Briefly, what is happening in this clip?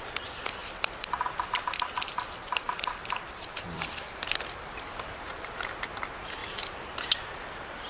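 Water being poured while making coffee.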